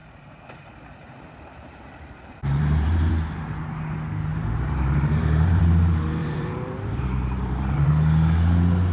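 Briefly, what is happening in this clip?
Heavy diesel trucks pulling away and accelerating, engine pitch climbing and dropping back in steps as they shift gears.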